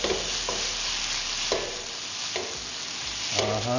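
Fried rice sizzling in a nonstick wok as it is stir-fried, with a silicone spatula scraping and tossing it against the pan several times.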